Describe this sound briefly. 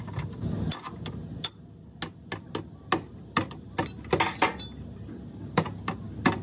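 Hammer blows on a wooden block held against the crumpled front inner-fender sheet metal of a crash-damaged car, knocking the dent back out. About a dozen sharp, irregular knocks with a short metallic ring.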